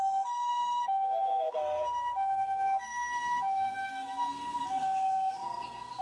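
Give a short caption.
Japanese ambulance siren sounding its two-tone alternating call, a lower and a higher note taking turns evenly.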